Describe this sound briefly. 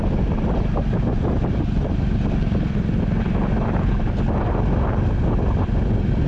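Motorcycle engine running steadily while under way, with wind rushing over the microphone.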